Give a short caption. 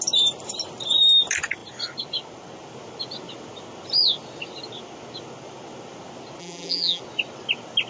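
Small birds chirping and calling, short high chirps and sweeping notes with a few sharp clicks, ending in a quick trill of about a dozen rapid repeated notes.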